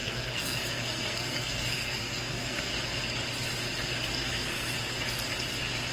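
Steady low hum with an even hiss over it, an unchanging background drone.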